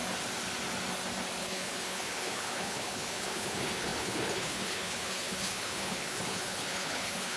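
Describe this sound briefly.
Pressure washer running, its motor humming steadily under the dense hiss of the high-pressure water jet spraying the car's bodywork.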